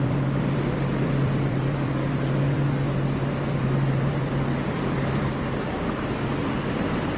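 Steady road traffic noise from a busy multi-lane street, with a low steady hum over it that fades away about six seconds in.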